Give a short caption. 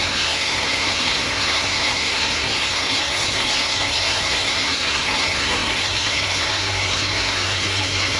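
Band sawmill blade cutting lengthwise through a large teak log, making a loud, steady hissing rush of sawing.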